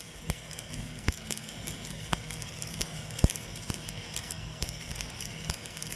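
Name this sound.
welding arc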